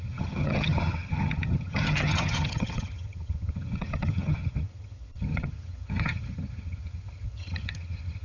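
Irregular clicks, knocks and rustling from fishing tackle being handled on an inflatable float tube, with one louder burst of rustling about two seconds in.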